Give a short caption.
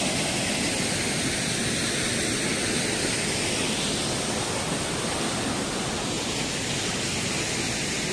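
Small forest waterfall pouring steadily with fair force, an even rushing of water.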